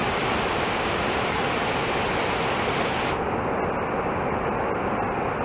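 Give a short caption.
Mountain creek rushing over cascades and rocks in a narrow canyon, heard from above as a steady noise of whitewater.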